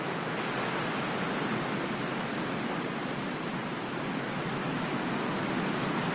Urbanização Vila de Alva, Cantanhede, Portugal - Wind, Weeds and Trees
Sound of a windy afternoon in a field of weeds and trees.